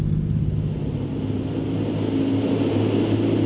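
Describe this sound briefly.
Diesel engines of wheeled armoured military vehicles running as they drive on dirt tracks.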